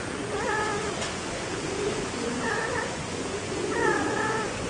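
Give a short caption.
Domestic cats caterwauling during mating: a string of short, repeated calls over a lower, wavering yowl.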